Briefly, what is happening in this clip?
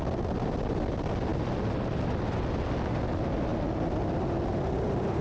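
HH-60 Pave Hawk helicopter in flight, heard from a camera mounted on its nose refueling probe: a steady, loud noise of main rotor and turbine engines mixed with the rush of air over the microphone.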